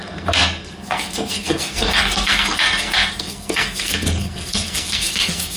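Old toothbrush scrubbing the joint where a glass shower screen meets the shower base, working grime and limescale out of the crack. A couple of scrapes at first, then quick, irregular brushing strokes from about one and a half seconds in.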